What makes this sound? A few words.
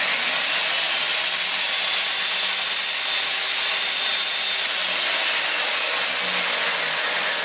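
angle grinder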